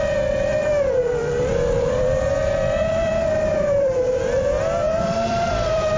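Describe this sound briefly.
FPV freestyle quadcopter's brushless motors and propellers whining, recorded by the onboard camera.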